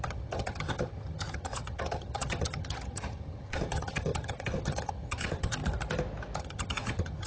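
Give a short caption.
Fast typing on an A4Tech Bloody B820R mechanical keyboard with clicky blue switches: a dense stream of key clicks with a few brief pauses.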